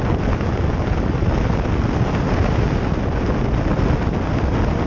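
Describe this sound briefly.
Steady, heavy wind rush on the microphone of a motorcycle riding at speed, mixed with the bike's engine and road noise.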